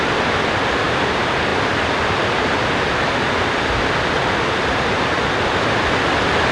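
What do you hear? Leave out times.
Steady, even rushing noise of outdoor shore ambience, wind and sea together.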